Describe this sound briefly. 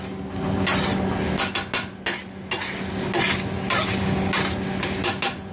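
Steel spatula chopping and scraping scrambled eggs and bacon on a flat-top griddle.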